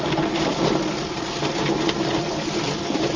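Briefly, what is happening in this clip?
Drum-type chicken plucker running: its electric motor hums steadily while scalded chickens tumble and slap against the spinning rubber plucking fingers. A garden hose sprays water into the drum.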